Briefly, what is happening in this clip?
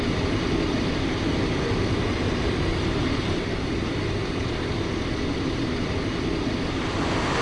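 Steady interior noise of a Cessna Citation XLS climbing after takeoff: its twin turbofans and the rush of air over the airframe.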